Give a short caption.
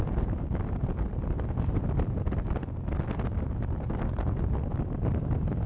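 Motorcycle engine running steadily at cruising speed, heavily overlaid by wind rushing over the microphone.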